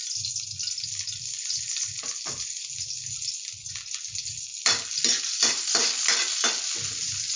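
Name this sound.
frying garlic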